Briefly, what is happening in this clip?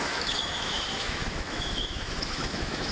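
Go-kart running on an indoor track, heard from on board: steady motor and road noise, with short tyre squeals through the corners.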